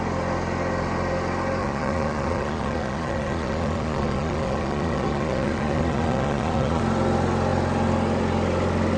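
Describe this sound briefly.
Wheel Horse garden tractor's air-cooled engine running steadily at a fast idle.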